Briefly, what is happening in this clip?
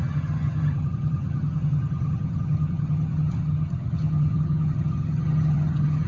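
Rock-crawler buggy engines running under load as the buggies climb a rock ledge, with revs stepping up and falling back.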